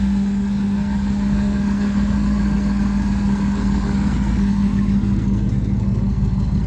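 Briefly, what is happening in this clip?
Supercharged 5.4 L V8 of a 2000 Ford F-150 SVT Lightning running.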